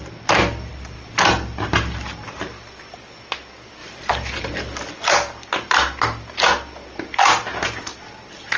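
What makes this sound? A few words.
slime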